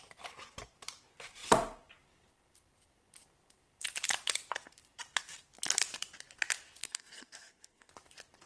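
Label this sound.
candy wrapper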